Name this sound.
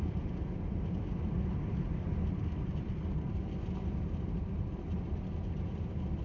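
car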